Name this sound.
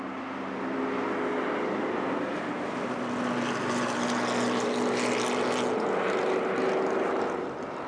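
race car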